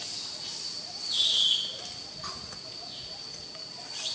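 Short high-pitched animal calls, the loudest a little over a second in and another near the end, over a steady high hum.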